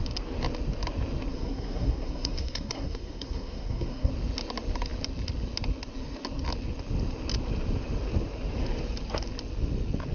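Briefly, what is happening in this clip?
Mountain bike descending a dirt and gravel trail at speed: tyres rumbling over the ground and wind buffeting the microphone, with frequent sharp clicks and rattles from the bike over bumps.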